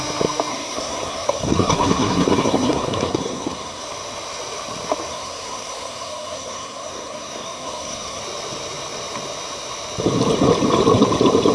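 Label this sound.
bubbles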